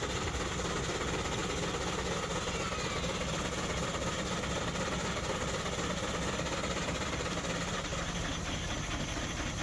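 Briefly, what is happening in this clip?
Steam traction engine running steadily on the belt, driving a generator: a dense mechanical clatter over a fast, even low beat.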